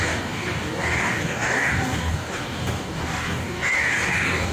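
A crow cawing four times, the last caw the loudest.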